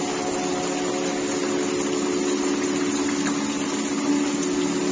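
Steady rain falling, an even hiss of drops, with a steady hum of several held low tones underneath.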